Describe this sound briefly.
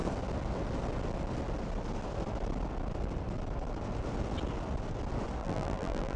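Wind buffeting on the action camera's microphone over a Yamaha Smash underbone motorcycle running at road speed.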